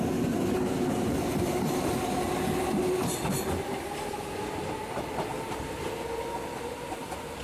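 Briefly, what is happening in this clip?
Hamburg S-Bahn electric train running along the platform, its wheels clattering over the rail joints.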